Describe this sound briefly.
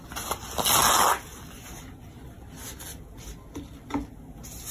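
Fingernails filed with a hand-held nail file: short, scratchy strokes in quick runs, with one longer, louder stroke late on.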